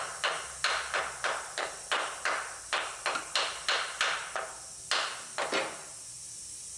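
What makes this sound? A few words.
hammer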